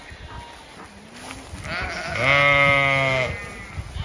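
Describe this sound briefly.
Zwartbles sheep bleating again and again, about a dozen long, wavering calls, some overlapping, with wind buffeting the microphone.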